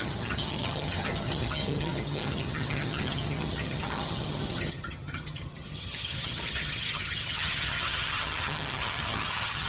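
Kitchen sounds: scattered light clicks and knocks over running water, then after a short break about five and a half seconds in, a steady sizzling hiss.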